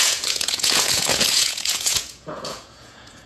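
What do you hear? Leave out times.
Foil wrapper of a Magic.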